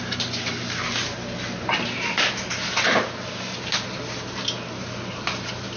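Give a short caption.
Fabric rustling and handling noises as soccer socks are pulled up over a child's shin guards, with a few short knocks and clicks.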